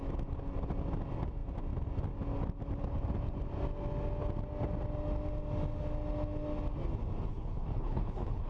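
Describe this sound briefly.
Porsche Cayman S engine heard from inside the cabin at track speed.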